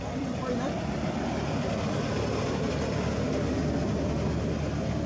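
Steady outdoor background noise, a hum like nearby road traffic, with faint indistinct voices.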